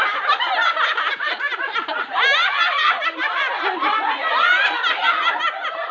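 A group of people laughing together, many voices overlapping.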